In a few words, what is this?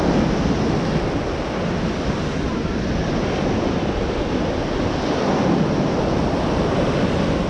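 ocean waves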